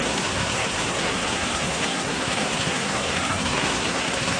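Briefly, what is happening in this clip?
Running water.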